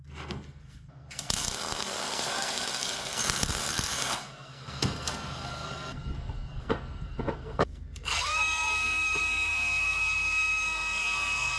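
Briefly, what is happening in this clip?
A handheld electric power tool running in several long runs.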